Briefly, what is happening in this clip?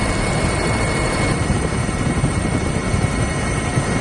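Wildcat helicopter in flight, heard from on board: steady rotor and turbine noise with thin, steady high-pitched whines over it.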